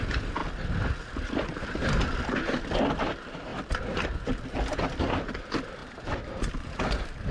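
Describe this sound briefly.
Enduro dirt bike engine revving up and down over a trail.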